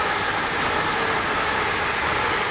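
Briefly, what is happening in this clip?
Passenger train passing at speed.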